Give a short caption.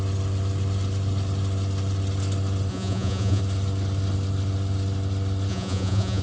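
Heavy machinery running steadily with a low, even hum.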